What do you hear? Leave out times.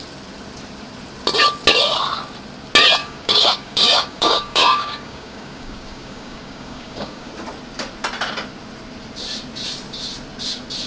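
A metal ladle scraping and knocking against a wok as a stir-fry is pushed out onto a plate.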